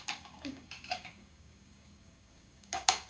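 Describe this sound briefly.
Light clicks and knocks of plastic toy popsicle-maker parts being handled, a container and a spoon.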